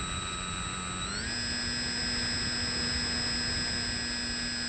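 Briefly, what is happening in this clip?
Electric motor of a radio-controlled foam plane whining steadily, heard from its onboard camera.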